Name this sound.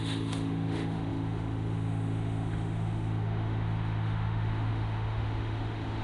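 motor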